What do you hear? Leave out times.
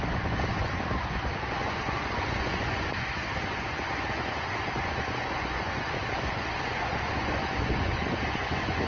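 Train's steady mechanical noise: a low rumble with a faint constant hum.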